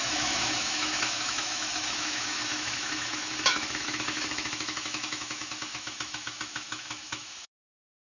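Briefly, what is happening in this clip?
Water thrown onto the hot stones of an electric sauna heater, hissing and sizzling loudly as it flashes to steam.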